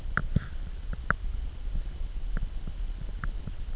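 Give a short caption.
Low, steady rumble on the microphone.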